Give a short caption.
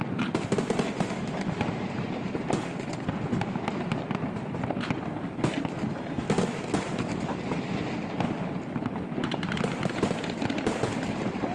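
Fireworks display in full barrage: a dense, continuous stream of bangs and crackles overlapping one another without a pause.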